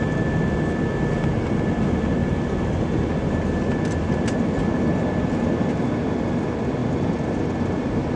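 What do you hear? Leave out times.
Airbus A319 passenger cabin during the takeoff roll: jet engines at takeoff thrust with one steady high whine over a loud rumble from the wheels on the runway.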